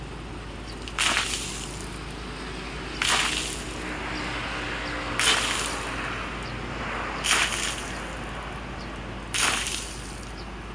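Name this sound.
water splash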